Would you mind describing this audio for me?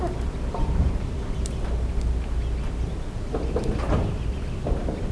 Soundscapes > Urban
2025 08 30 07h23 Gergueil Rue du millieu-D104 - Zoom H2n MS 150
Subject : Recording the church bells. Hoping to get a single hit at 07h30. However the bell only rings at 7am 12:00 and 7pm. Date YMD : 2025 August 30, 07h23. Location : Gergueil 21410 Bourgogne-Franche-Comté Côte-d'Or France. Hardware : Zoom H2n in MS 150° mode. Weather : Processing : Trimmed and normalised in Audacity.
MS-150, field-recording, Gergueil, 21410, Cote-dor, France, MS, country-side, Zoom, H2n, ambience, rural, Tascam